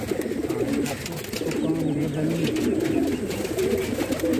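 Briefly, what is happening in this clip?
Many domestic pigeons cooing together close by, a dense, unbroken chorus of overlapping low coos.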